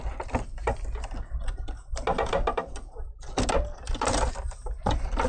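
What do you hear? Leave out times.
Bursts of quick clicking and clattering as a screwdriver turns out the screws that hold the metal stand on an HP all-in-one desktop, with the stand and its hinge being handled.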